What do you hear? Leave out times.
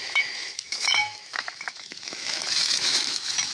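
A hand rummaging through dry moss, twigs and pine needles on the forest floor, a steady crackling rustle, with sharp clinks of small glass bottles now and then.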